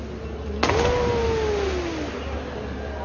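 A person jumping into the cenote hits the water about half a second in with a sudden splash, and the splash noise lingers for a couple of seconds. At the same moment one long falling 'ooh' of a voice rises out of it.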